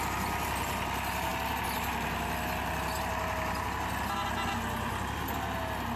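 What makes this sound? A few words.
tractor engine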